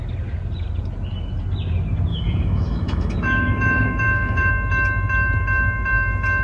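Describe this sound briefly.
Approaching diesel locomotive's low engine rumble, growing louder throughout.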